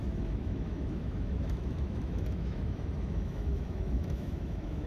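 Steady low rumble of an R46 subway car running along the track, heard from inside the car.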